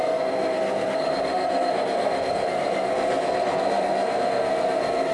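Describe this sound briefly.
The EMD 710 two-stroke V12 diesel of a Class 66 locomotive running steadily at idle, heard from inside the engine room, with a steady high whine over the engine note.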